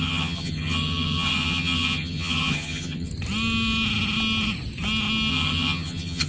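Garrett handheld pinpointer giving its buzzing alert tone in on-off spells of half a second to a second as its tip is worked around the hole: it is sensing a buried metal target.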